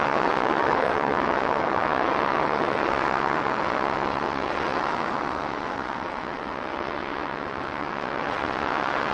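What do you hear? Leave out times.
Road traffic passing steadily, a continuous rush of tyres and engines that swells and fades several times as vehicles go by.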